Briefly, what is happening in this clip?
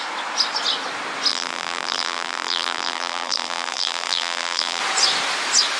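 Eurasian tree sparrows chirping.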